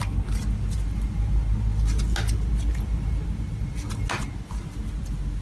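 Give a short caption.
Thick flour-and-toilet-paper slime being stretched by hand.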